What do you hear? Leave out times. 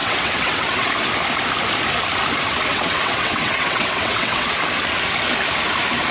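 Shallow mountain stream running and trickling over rocks: an even, steady rush of water with no change in level.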